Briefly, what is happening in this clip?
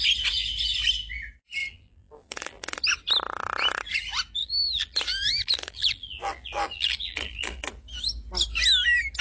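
A male and a female Javan myna (jalak kebo) calling back and forth in a duet: a rapid jumble of harsh squawks, clicks and whistled gliding notes, with brief lulls.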